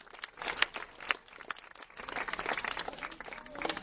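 Scattered hand clapping from a small outdoor audience: irregular sharp claps that thicken about halfway through, greeting the end of a speech.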